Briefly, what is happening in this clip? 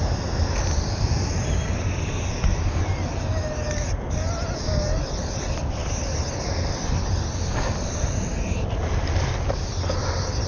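Aerosol spray-paint can hissing through its stock cap in long sprays broken by short pauses, over a steady low rumble of road traffic.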